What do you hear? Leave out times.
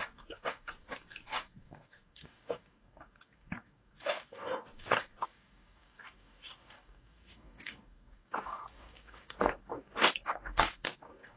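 Close-miked eating sounds: a person biting and chewing crisp, crunchy food in rapid runs of sharp crunches.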